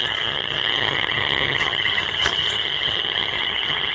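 Steady outdoor chorus of small calling animals: a fast pulsing trill with a higher steady band above it, running unbroken.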